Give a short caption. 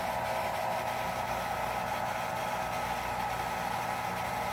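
Jet pump motor running steadily as it pumps the pressure tank up, an even hum with no clicking or chatter.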